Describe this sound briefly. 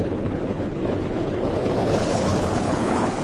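Wind rushing over the microphone of a hang glider in flight: a loud, steady rush of air that eases for moments a few times.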